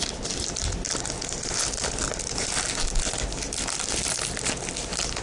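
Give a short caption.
Foil card-pack wrapper being cut with scissors and pulled open by hand, crinkling and tearing throughout.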